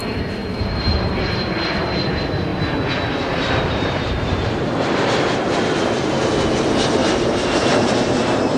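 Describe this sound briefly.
Large four-engine jet flying low overhead: steady jet engine noise that grows slightly louder, with a high whine that slowly falls in pitch as it passes.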